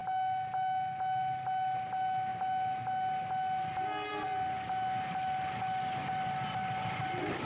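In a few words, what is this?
crossing alarm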